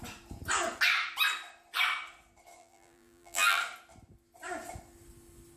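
Yorkshire terrier puppy barking at its toy ball in short, sharp barks, a quick run of them at first and then two more after a pause, with a faint steady hum underneath.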